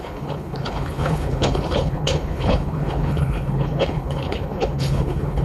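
Small irregular clicks and ticks as the thumb screw is turned out of the GoPro Hero 8's mount by hand, over a low steady hum.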